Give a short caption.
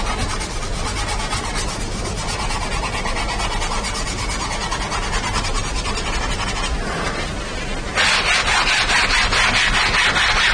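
Foam sponge brush rubbing a thin acrylic wash across a stretched canvas, soft and steady.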